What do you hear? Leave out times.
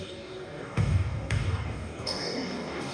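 A basketball bouncing a few times on a hardwood gym floor, with voices of players and spectators echoing in the gym.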